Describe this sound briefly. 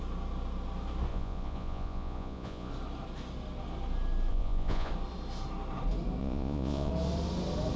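Heuliez GX 127 city bus's engine idling with a steady low hum.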